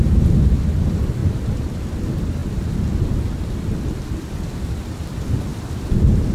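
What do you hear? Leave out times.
Thunder rumbling in rolling swells over steady heavy rain.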